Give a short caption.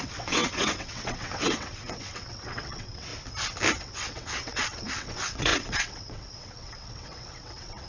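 Wet sanding a clear-coated painted fender by hand with 1500-grit sandpaper on a sanding block.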